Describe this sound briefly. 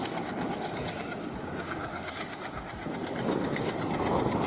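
ALCO diesel locomotive working hard as it hauls a passenger train past.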